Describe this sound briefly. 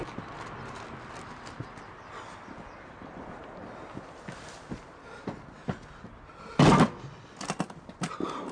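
Pistol shots on an outdoor range.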